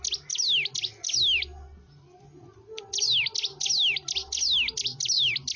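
Caged cigun (ciblek gunung) singing in full voice, which keepers call gacor. It gives rapid runs of sharp notes, each sweeping down in pitch, about four a second. A first run of under two seconds is followed by a pause of about a second, then a second, longer run.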